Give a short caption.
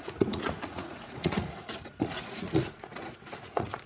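Cardboard laptop packaging being unfolded and handled by hand, with irregular scrapes, taps and rustles of cardboard and of the plastic retention film loosening around the laptop.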